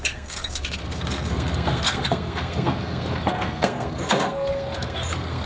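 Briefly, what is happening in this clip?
Metal clinks and rattles of hand tools and steel parts as a B&W Companion fifth-wheel hitch is unfastened in a pickup bed, over a steady low engine-like hum.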